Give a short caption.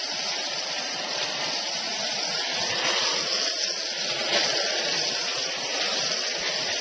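Pressure washer running with a snow foam lance spraying foam onto a car: a steady, even hiss of spray over the pump.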